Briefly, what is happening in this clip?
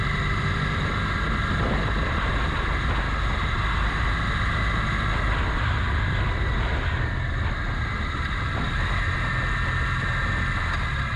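Motorcycle engine running while riding, under a steady rush of wind noise.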